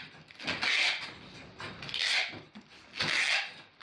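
Plastic packing bags crinkling and rustling in hand as dried wood ear fungus is bagged for shipping, in four separate bursts about a second apart.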